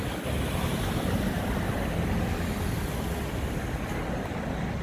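Wind buffeting the microphone: a steady low rumbling noise with no distinct tones.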